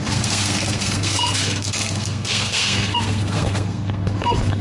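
Supermarket checkout barcode scanner beeping as items are scanned, three short beeps about a second and a half apart, over a steady low hum and the clatter of the checkout.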